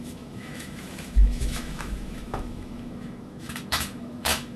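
Three sharp hand slaps about half a second apart near the end, fists pounded onto open palms to count in a round of rock-paper-scissors. Before them, faint rustling and a dull thump a little over a second in.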